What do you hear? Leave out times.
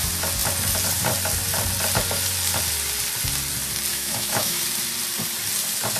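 Diced potatoes sizzling as they fry in oil in a nonstick frying pan. A wooden spatula scrapes against the pan now and then as they are stirred.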